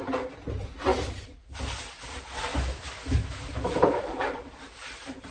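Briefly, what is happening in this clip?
Handling noises from a large RC model aircraft wing panel being lifted, turned over and laid down on a padded table: irregular rubbing, rustling and light knocks.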